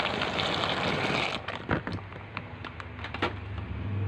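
Dry macaroni poured into a pot of boiling water: a dense, rushing patter for about a second and a half, then quieter, with a few sharp clicks.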